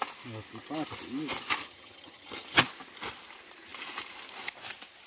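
Bundles of split bamboo strips knocking and clattering as they are handled and stood upright, with one sharp knock about two and a half seconds in and a few lighter clicks around it.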